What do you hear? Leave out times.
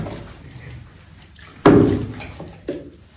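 A plastic bottle flipped into the air and landing on a rug-covered floor.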